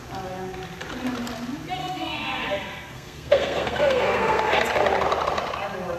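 Indistinct voices talking, growing suddenly louder and busier about three and a half seconds in.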